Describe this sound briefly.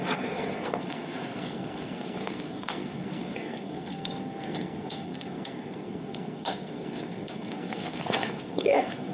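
Scattered plastic clicks and knocks of Lego Technic parts being handled and fitted back onto a toy garbage truck's compactor, at irregular times with a few sharper clacks.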